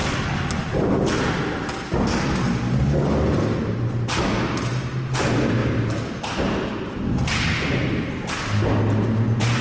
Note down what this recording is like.
sound action in the empty cooler room at the former seafood market of Calgary